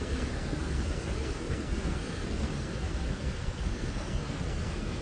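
Steady wind rumble on the microphone over the wash of river water, with no separate strokes or tones.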